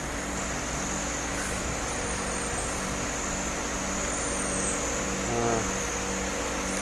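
Steady high-pitched drone of insects in the trees, over a low, faintly pulsing hum, with a brief pitched sound about five and a half seconds in.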